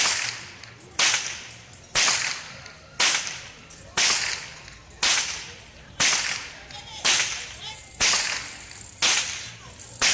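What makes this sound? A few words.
whip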